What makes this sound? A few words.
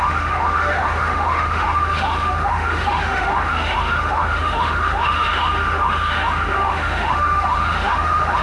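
siren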